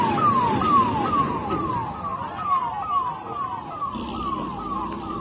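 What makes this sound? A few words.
siren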